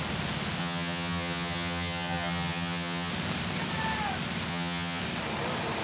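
Steady low rumble of fire apparatus engines and pumps running at the fireground, with faint distant voices. Heavy VHS tape hiss and a thin high whine from the tape run underneath.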